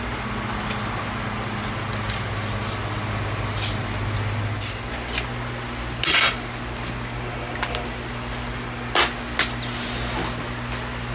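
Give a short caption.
A few sharp clinks of cut stained-glass pieces being handled and set down on the panel and bench.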